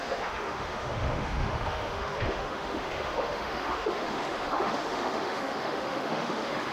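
Shallow, rocky mountain stream running over stones: a steady rush of water, with a brief low rumble between a half and one and a half seconds in.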